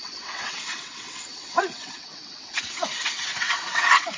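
Wet mud being scraped and splashed with a long-handled hoe while a paddy-field bund is plastered. A few short animal calls sound over it, the loudest about one and a half seconds in.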